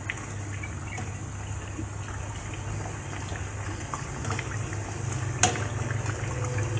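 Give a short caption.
Battered banana pieces deep-frying in hot oil in a frying pan, a faint steady sizzle and bubbling. Metal tongs turn the pieces.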